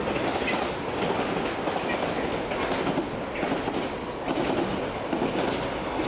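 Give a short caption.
Long electric-hauled container freight train rolling past close by: a loud, steady rumble of wheels on rail with a rapid, continuous clickety-clack of wheels over rail joints.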